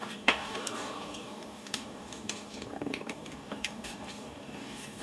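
Scattered light clicks and clinks of hand tools being handled, irregular rather than a steady ratchet rhythm, with the sharpest click about half a second in.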